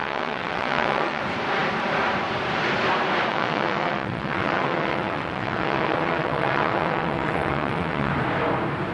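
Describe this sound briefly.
Airbus A330's twin turbofan engines at full display power as the airliner climbs steeply overhead: a steady jet rumble with a whining tone.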